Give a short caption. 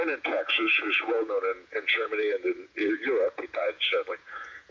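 Speech only: continuous conversational talking with brief pauses.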